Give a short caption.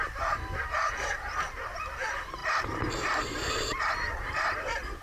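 A team of husky sled dogs yipping, whining and barking together in a continuous, excited chorus of overlapping wavering calls.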